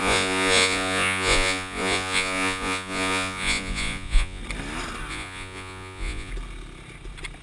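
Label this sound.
dirt bike engine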